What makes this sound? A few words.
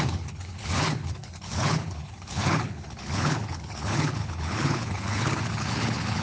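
car engine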